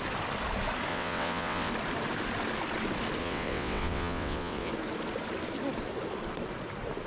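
Small moorland stream running over rocks, a steady rush of water, with a single sharp click about six and a half seconds in.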